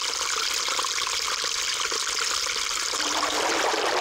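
Creek water running over rocks, a faint steady trickling that swells louder near the end.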